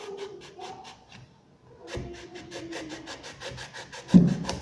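A kitchen knife sawing through a guava on a stone countertop: rapid, even scratching strokes, with a thud about four and a half seconds in.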